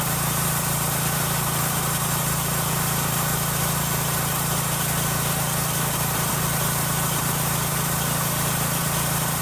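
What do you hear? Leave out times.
A homemade sawmill's small engine running steadily at an even speed, with no change in pitch or loudness.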